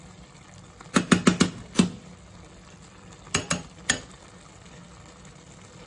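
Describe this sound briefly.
Metal spoon stirring cooked rice in a metal pot, knocking against the pot's side.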